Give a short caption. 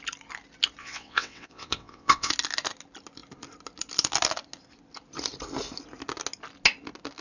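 Close-miked eating of spicy marinated raw crab: wet chewing and crunching of the crab in irregular bursts of smacks and clicks, with a few longer wet bursts.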